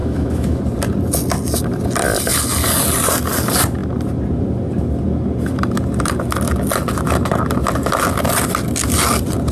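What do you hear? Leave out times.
Plastic blister packaging of a boxed diecast toy car being torn open and crinkled.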